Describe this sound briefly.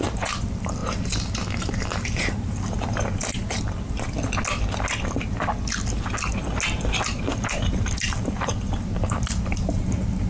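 Chewing and biting of chicken curry with rice eaten by hand: a steady run of irregular wet clicks and crunches.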